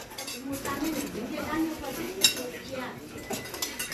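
Cutlery and spoons clinking against bowls and plates at a crowded dinner table, over people's talk; one sharp clink about halfway through stands out as the loudest.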